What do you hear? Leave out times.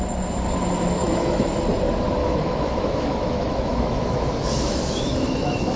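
A Hong Kong Light Rail train approaches and passes close by.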